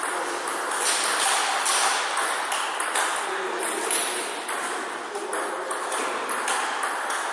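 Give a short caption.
Table tennis ball repeatedly clicking off paddles and the table in a rally, with voices in the background.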